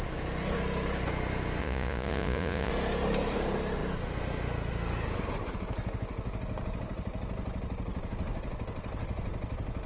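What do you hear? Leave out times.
Honda CRF300L's single-cylinder four-stroke engine running as the trail bike is ridden, its pitch rising and falling with the throttle.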